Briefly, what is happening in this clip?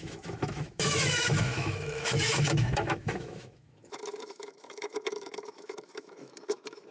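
Small clicks, taps and rattles of hands and tools working wires into the terminal block of a metal RV automatic transfer switch box.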